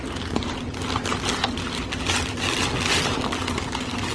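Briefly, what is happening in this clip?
Crinkly plush Dunkin' munchkin-box dog toy rustling and crackling as a golden retriever puppy roots inside it with his head: a continuous run of small crinkles and clicks.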